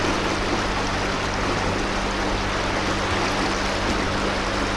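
A small houseboat's motor running steadily under way, a low even hum under a constant rush of water.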